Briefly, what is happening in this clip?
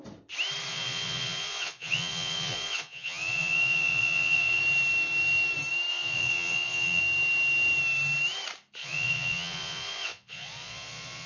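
Cordless drill spinning a wire cup brush against a rusty steel axe head, a steady motor whine over the grind of the wire bristles, with its battery running low.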